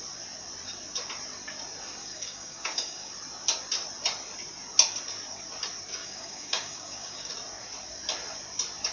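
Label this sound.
clicks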